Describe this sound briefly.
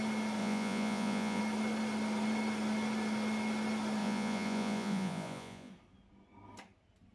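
Vitamix blender motor running at a steady high speed, grinding dry whole grain oats into flour.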